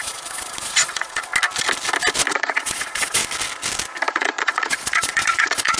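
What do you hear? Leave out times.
Construction work on an open floor frame: a quick, irregular run of small knocks, taps and rustles from handling lumber, insulation and plywood.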